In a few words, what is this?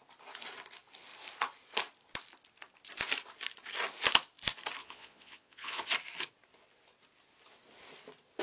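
cardboard box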